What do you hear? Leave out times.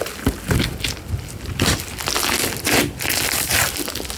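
Hands kneading and squeezing a large batch of thick glossy slime full of foam beads: irregular crackling clicks and crinkles in bursts, with a few brief pauses.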